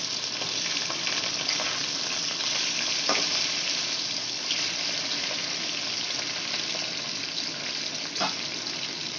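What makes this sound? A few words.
frying fish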